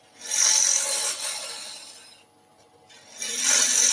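Bowl gouge making pull cuts into a spinning sycamore blank on a wood lathe, with a hissing shear of shavings. There are two cutting passes of about two seconds each, separated by a brief near-silent pause.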